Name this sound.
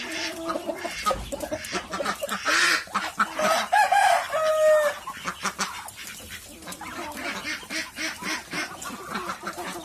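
chickens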